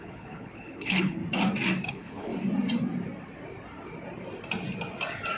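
Short runs of sharp mechanical clicks from a Zeiss Visucam 524 fundus camera and its controls as it captures an indocyanine green angiography frame: one cluster about a second in, another near the end.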